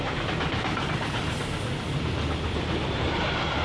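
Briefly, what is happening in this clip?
Freight train of covered sliding-wall wagons and hopper wagons passing close by.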